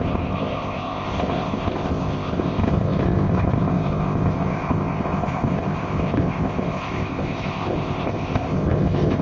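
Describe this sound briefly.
Tour boat's engine droning steadily underway, with wind buffeting the microphone.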